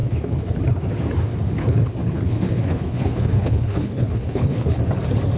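Wind buffeting the microphone on a small boat moving across a lake: a steady, loud low rumble with water noise beneath it.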